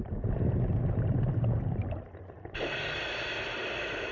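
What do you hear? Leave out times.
A scuba diver breathing underwater through a regulator, in a steady cycle.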